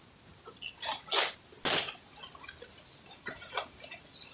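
Tree bark being stripped by hand from a small trunk: a few short ripping tears, the sharpest about two seconds in.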